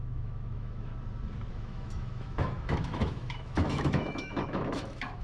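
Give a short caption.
A vehicle engine idling steadily.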